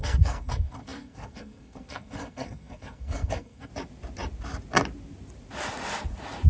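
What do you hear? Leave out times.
Graf von Faber-Castell Classic fountain pen nib scratching across paper in short, irregular handwriting strokes, with a few louder low thumps among them.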